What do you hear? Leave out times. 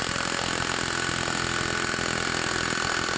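SeeSii cordless impact wrench hammering continuously in reverse at full trigger on a torque-test rig, a rapid, steady stream of hammer blows with a metallic ring.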